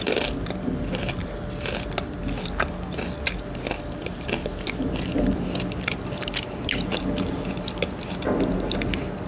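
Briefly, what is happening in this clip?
Close-miked chewing and crunching of black sesame–coated almonds, with many short sharp crunches.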